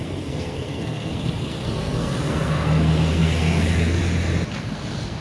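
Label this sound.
engine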